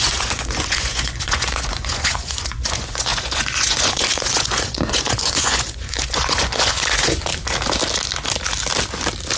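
Foil wrapper of a Pokémon TCG booster pack crinkling as it is torn open and peeled back from the cards, with a sharp crackle about three quarters of the way through.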